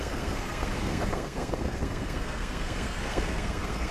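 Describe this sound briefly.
Motorcycle engine running steadily at road speed, mixed with wind rushing over the microphone.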